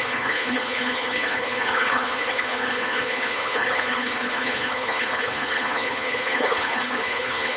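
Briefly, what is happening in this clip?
Electric blender grinder running steadily with a constant motor whine, grinding the sautéed onion, tomato and spice mixture into a paste.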